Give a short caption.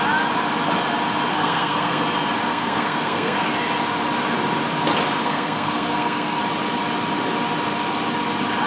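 A steady mechanical hum with a constant high whine running through it, and a couple of faint clicks.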